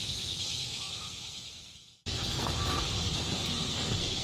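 A steady, high-pitched chorus of insects chirping. It fades away about two seconds in and then cuts back in suddenly, with a few faint clicks afterwards.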